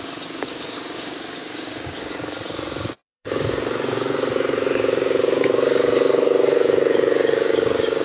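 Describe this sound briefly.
Insects trilling steadily at a high pitch.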